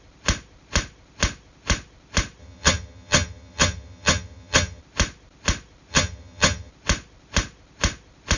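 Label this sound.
clock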